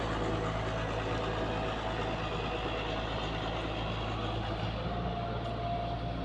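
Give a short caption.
L&T-Komatsu PC240 hydraulic excavator's diesel engine running steadily with a few held tones over it while the machine digs and swings a loaded bucket.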